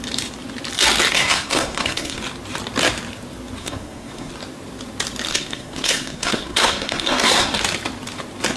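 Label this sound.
card pack wrapper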